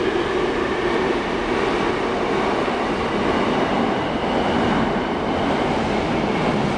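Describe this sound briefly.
Daegu Metro Line 1 subway train pulling out of the station: a steady rumble of wheels on rail with an electric whine that climbs in pitch as the train speeds up and away.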